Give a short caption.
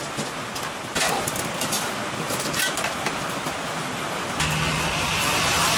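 Wooden concrete form boards and stakes being pulled off a cured concrete slab and dropped onto gravel: a long run of irregular sharp knocks and clatters.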